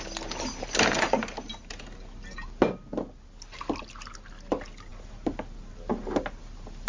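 A series of irregular light knocks and clinks, with a short pouring or splashing rush about a second in.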